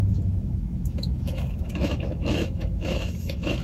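A person faintly chewing a dairy-free chocolate chip cookie, with small irregular crunches.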